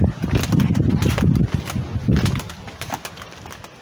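Wind buffeting a phone's microphone in irregular low rumbles, with a few faint clicks, fading out over the last second and a half.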